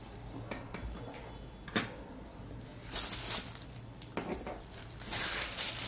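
A clear plastic bag rustling in short bursts as small brass miniature pieces are pulled out and set down, with a sharp tap of brass on the tabletop a little over one and a half seconds in.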